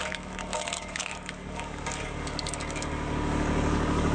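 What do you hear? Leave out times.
Steel drum of a road roller cracking and crunching coconut shells.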